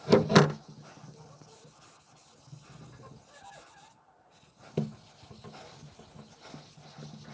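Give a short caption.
Whiteboard duster rubbing back and forth across a whiteboard, wiping off marker writing in a run of uneven strokes.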